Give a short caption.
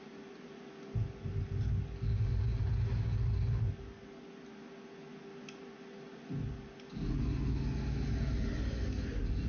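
Tormach 1100MX CNC mill's axes being jogged: a low whirring rumble from the axis motors and drives that starts and stops several times as each move begins and ends, over a steady hum.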